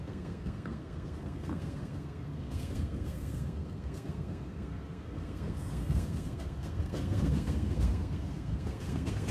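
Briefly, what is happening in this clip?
New York City Subway 7 train of R188 cars moving along the platform, its traction motors whining in a steady high tone over the wheel rumble.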